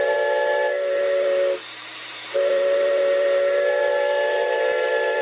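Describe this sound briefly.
Homemade PVC six-chime whistle, a replica of a Reading steam whistle tuned by ear, sounding a loud chord of several steady pitches with a breathy hiss. It gives two long blasts.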